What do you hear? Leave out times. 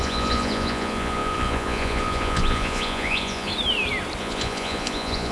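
Wild birds chirping.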